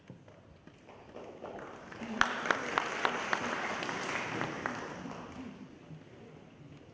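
Brief, scattered audience applause in a concert hall between movements, swelling about a second in and dying away after a few seconds, with a run of sharp single claps close to the microphone at its height.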